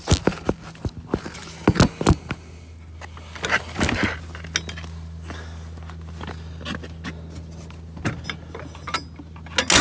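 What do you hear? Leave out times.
Irregular sharp clicks, knocks and metallic jingling from handling gear and moving on the ice around an ice-fishing tip-up, over a low steady hum.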